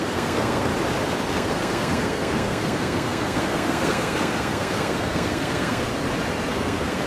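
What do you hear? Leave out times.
Ocean surf breaking and washing onto a sandy beach, a steady loud rush of waves with wind buffeting the microphone.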